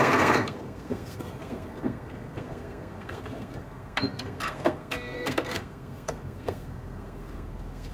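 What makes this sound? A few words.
sewing machine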